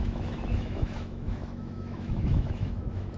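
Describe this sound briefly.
Boat engine idling with a steady low hum, under wind buffeting the microphone.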